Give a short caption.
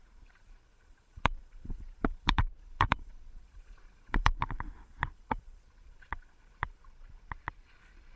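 A plastic whitewater kayak being paddled on flat water: irregular sharp knocks and clicks of the paddle and hull.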